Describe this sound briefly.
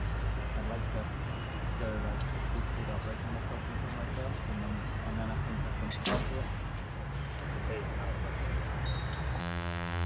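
Recurve bows being shot: sharp snaps of the string on release.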